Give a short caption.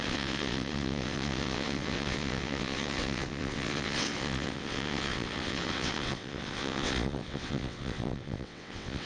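A freight train hauled by an SNCF electric locomotive rolls across a railway bridge: the wagons make a steady, loud running noise as they pass, with wind buffeting the microphone.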